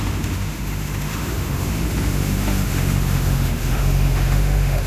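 An engine idling steadily: a low, even hum that grows a little louder about four seconds in.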